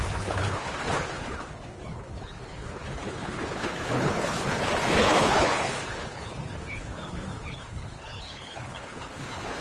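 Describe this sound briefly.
Sea waves washing.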